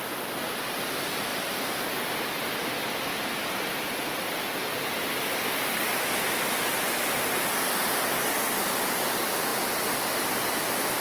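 Large waterfall rushing steadily as water pours down over rocks, growing a little louder about halfway through.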